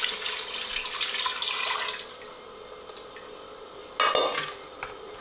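Water poured from a small saucepan into a stainless steel stockpot of cut potatoes, splashing for about two seconds and tapering off. A single sharp knock a little past four seconds in.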